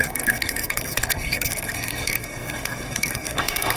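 Metal spoon stirring a thick sour cream sauce in a ceramic bowl, with light, irregular clinks of the spoon against the bowl.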